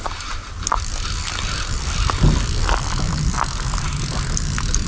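Spinning reel being cranked to bring in a hooked trout, over a steady low rumble, with a few sharp clicks scattered through.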